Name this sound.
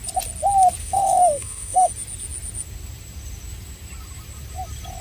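dove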